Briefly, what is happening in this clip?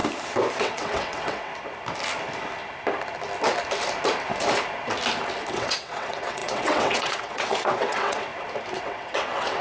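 Scissors snipping and scraping at packing tape on a cardboard box, with fingers picking and tearing at the tape: an irregular run of clicks and scratchy rustles.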